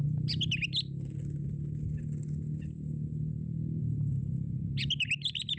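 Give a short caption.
Sooty-headed bulbul calls.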